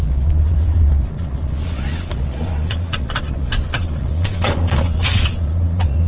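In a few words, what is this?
truck engine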